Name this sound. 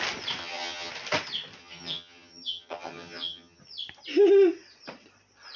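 snack wrapper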